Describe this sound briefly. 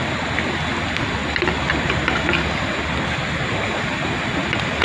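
Steady outdoor background hiss with scattered sharp ticks and taps, about ten of them.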